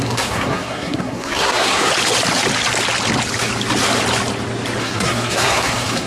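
Water splashing and sloshing around a small wooden rowboat, swelling about one and a half seconds in. A few sharp knocks come through, one early and two near the end, over a steady low hum.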